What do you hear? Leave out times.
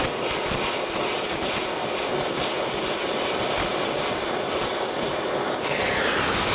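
Multiplaz plasma torch running on a water-ethanol mix: a steady hiss from the plasma jet as it melts and smooths a weld bead on a steel exhaust pipe.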